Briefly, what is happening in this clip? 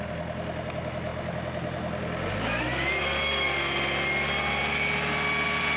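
Volvo EW55 wheeled excavator's engine and drivetrain running with its wheels spinning, a steady mechanical whine over the engine.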